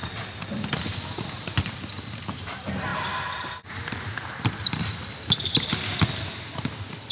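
Several basketballs bouncing on a hardwood court in a large sports hall, a steady irregular patter of thuds from balls being dribbled at once.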